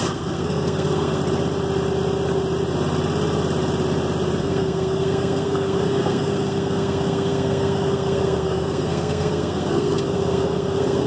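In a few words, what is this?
tractor engine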